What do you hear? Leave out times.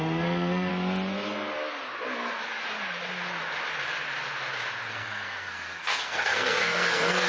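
Fiat 131 Abarth rally car at full stage pace, its engine revving hard, the pitch climbing and dropping repeatedly with the gear changes through the corners.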